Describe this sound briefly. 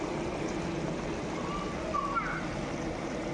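Chilli sauce simmering in a wok over a gas flame: a steady rushing, bubbling noise.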